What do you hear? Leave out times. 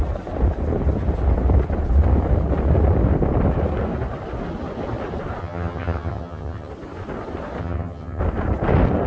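Wind buffeting the microphone in a deep rumble that swells and eases in gusts, over the wash of waves breaking on rocks at the foot of a sea cliff.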